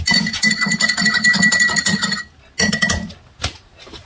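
A metal spoon stirring in a ceramic mug, clinking rapidly against the sides with a ringing tone for about two seconds, then a second short burst of stirring.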